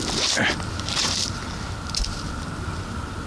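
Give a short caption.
A few short scuffs and rustles of handling on an asphalt-shingle roof edge.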